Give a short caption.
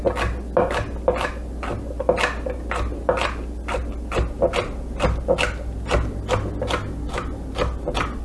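Chef's knife chopping a celery stalk crosswise on a wooden cutting board.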